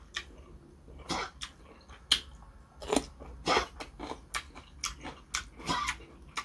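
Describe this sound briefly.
Close-up eating sounds of spaghetti in spicy loach soup: wet slurps of noodles and chewing, a scatter of short mouth noises.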